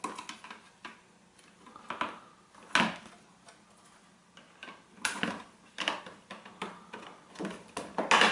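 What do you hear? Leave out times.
Plastic back cover of a Kobo eReader being handled, laid on and pressed down, with irregular sharp clicks as its clips snap into the frame, mixed with rustling.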